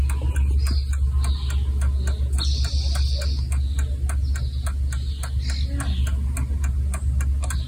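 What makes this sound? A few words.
mantel clock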